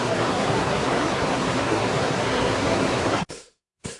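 Heavy rain on a parked floatplane: a loud, steady rushing that cuts off abruptly near the end, followed by two brief fading sounds.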